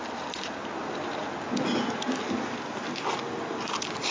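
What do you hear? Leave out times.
Small plastic zip-lock bags of opal rubs being handled: the plastic crinkles and the stones click against each other in scattered sharp ticks.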